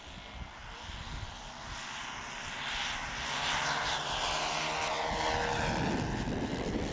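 Four four-stroke engines of a radio-controlled B-17 model droning in a low fly-past, growing louder as it comes in and dropping in pitch as it passes.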